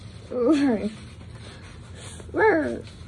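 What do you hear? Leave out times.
A dog whining.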